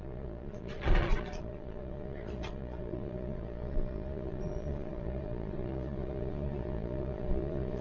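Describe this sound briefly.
Inside a tram.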